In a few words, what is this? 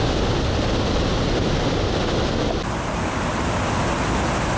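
fountain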